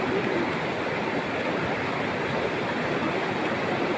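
Fast river water rushing and churning over rocks below a tree-trunk footbridge, a steady unbroken rush.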